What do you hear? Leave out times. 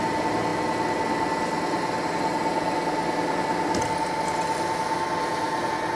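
Milling machine spindle running at about 1200 rpm with a steady whine while a small, freshly sharpened twist drill bores through a metal workpiece.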